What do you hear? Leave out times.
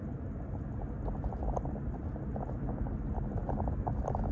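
Car road noise heard from inside the cabin.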